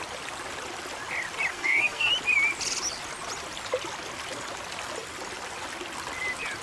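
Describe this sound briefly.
The Erlauf river running fast over its stony bed, a steady rush of water.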